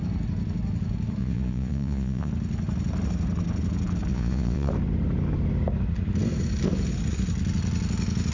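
Motorcycle and car engines running in a steady low rumble, with a sport bike's engine revving up and back down near the end as two sport bikes ride past.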